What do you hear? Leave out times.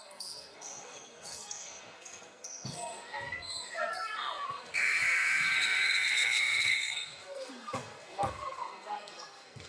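Basketball game on a hardwood gym floor: sneakers squeaking and the ball bouncing, with voices in a large echoing hall.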